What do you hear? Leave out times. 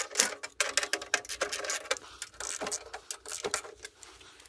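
Socket ratchet clicking in quick runs as bolts are backed out of a snowblower's engine shroud, with knocks and rattles of the tool and metal parts in between.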